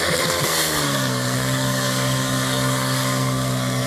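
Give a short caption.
Portable fire pump engine idling.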